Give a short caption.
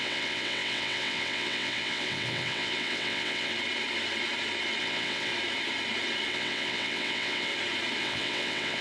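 A kitchen appliance running with a steady whirring hiss.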